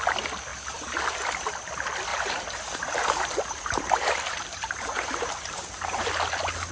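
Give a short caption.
Legs wading through shallow river water.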